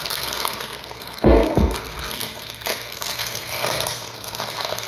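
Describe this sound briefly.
Clear plastic wrap crinkling and rustling as it is pulled off a metal door closer body by hand.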